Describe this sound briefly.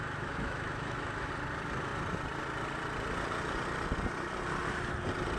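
Motorcycle cruising along a highway: steady engine drone under a constant rush of wind and road noise.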